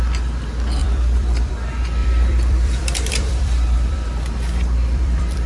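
Steady low background rumble, with a short burst of sharp clicks about three seconds in and a few faint scattered ticks.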